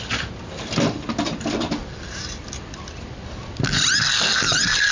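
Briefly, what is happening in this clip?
Plastic toy cars clicking and knocking as they are handled and set down on a wooden table.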